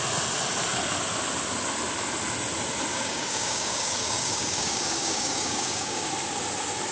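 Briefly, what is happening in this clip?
Two small waterfalls pouring over rock into a pool: a steady rush of falling, splashing water.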